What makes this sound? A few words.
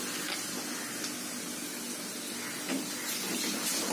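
frying food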